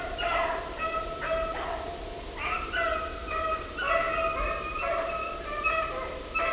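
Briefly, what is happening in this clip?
Beagles baying on a rabbit hunt: a run of long, drawn-out calls, one after another and sometimes overlapping. This is the sound of the hounds giving voice on a rabbit's scent.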